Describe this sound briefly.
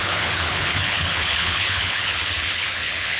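Model trains running on the layout's track: a steady rumble and hiss of small wheels on rail and the locomotive motors.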